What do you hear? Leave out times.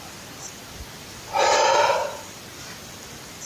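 A man breathing hard to recover after sledgehammer work.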